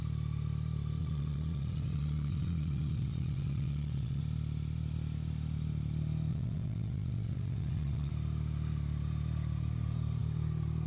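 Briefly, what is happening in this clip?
2015 Yamaha MT-09's inline-three engine idling steadily through a full Akrapovic exhaust system.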